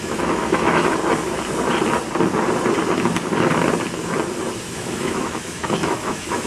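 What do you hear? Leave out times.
Oxyacetylene welding torch flame hissing steadily, with frequent sharp crackles and pops while sparks fly from the weld puddle.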